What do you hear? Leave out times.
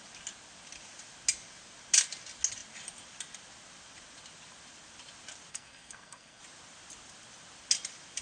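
Light metallic clinks and jingling from a steel piston ring and ring-expander pliers as the top compression ring is fitted onto a cast aluminium piston, in irregular clusters with quiet gaps between.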